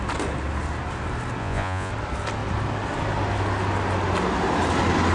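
Road traffic on a street: a steady rumble of passing cars, swelling as a vehicle passes near the end.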